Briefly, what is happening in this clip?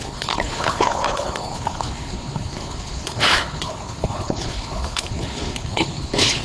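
Scattered clicks and knocks of camp cookware, utensils and a glass bottle being handled and set down, with rustling movement.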